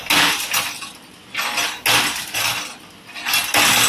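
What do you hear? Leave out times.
JCB 3DX backhoe loader's bucket repeatedly striking and breaking a collapsed concrete slab.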